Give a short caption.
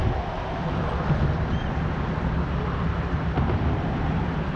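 Steady low rumble of motor-vehicle engines, even throughout with no sharp events.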